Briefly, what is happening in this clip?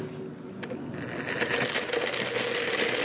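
Electric drill spinning a corn cob inside a pipe lined with screw points, stripping off the kernels, which rattle into a plastic bucket.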